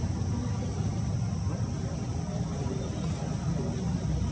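Steady chorus of insects, a continuous high-pitched buzz, over a low rumble.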